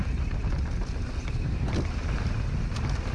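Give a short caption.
Mountain bike descending a dry, rocky dirt trail: wind buffeting the action-camera microphone, with tyres crunching over dirt and stones and frequent rattles and knocks from the bike over rough ground.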